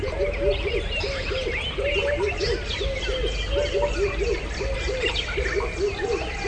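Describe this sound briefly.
Outdoor birdsong chorus: many birds chirping at once over a steady run of short, low, repeated calls.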